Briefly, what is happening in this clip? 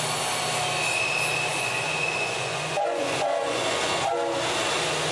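Two EMD SD40E helper locomotives at the rear of a freight train passing with their diesel engines running, over the rolling rumble of the train's wheels.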